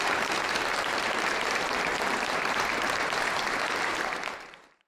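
Audience applauding, a dense patter of claps that fades out near the end.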